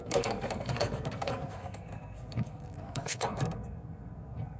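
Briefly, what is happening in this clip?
Clicks and clacks of a WEH quick-connect refrigerant hose coupler being snapped onto and pulled off an AC unit's brass service valve port.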